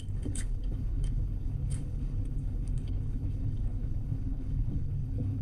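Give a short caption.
Steady low rumble of a car's road and engine noise while driving.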